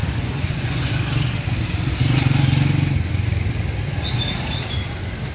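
Busy street traffic dominated by motorcycle engines running close by, with one growing louder about two seconds in as it passes. A brief high-pitched tone sounds about four and a half seconds in.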